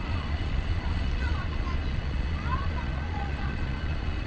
Building Construction, Next to the construction site, birds, traffic sound
Bade District, Taoyuan City, Taiwan